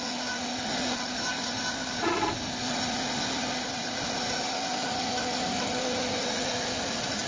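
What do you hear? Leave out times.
Wood-carving machine (CNC router) cutting into wood: a steady tone from the spinning spindle over the continuous rasp of the cutter.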